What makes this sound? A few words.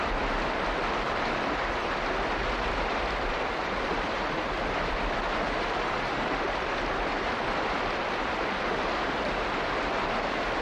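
water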